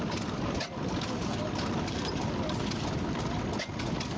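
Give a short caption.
Deutz E3 horizontal stationary gas engine running, with the steady clatter of its exposed valve gear over a low rumble.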